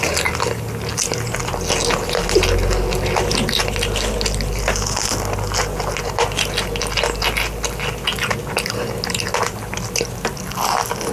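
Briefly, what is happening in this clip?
Close-miked crunching and chewing of crispy deep-fried pork belly (lechon kawali): repeated sharp, crackly bites and chews of the crunchy skin.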